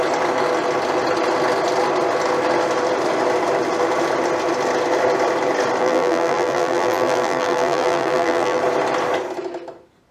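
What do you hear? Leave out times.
Bench drill press running steadily as its bit drills a small fuse hole through a wooden dowel.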